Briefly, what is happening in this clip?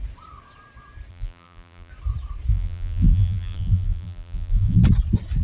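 Wind buffeting a phone microphone, with the rustle and crackle of someone walking through dry grass and fallen teak leaves.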